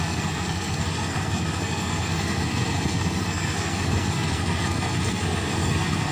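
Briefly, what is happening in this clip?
Kubota DC-35 mini rice combine harvester's diesel engine running steadily under harvesting load.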